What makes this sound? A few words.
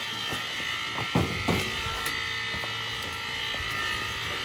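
circulator pump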